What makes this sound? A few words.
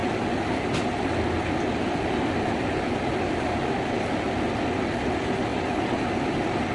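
background noise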